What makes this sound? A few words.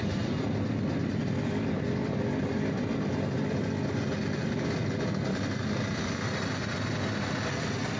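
motorcycle engine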